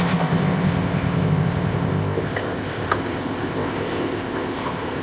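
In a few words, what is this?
freight train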